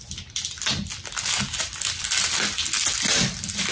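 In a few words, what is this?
bubble wrap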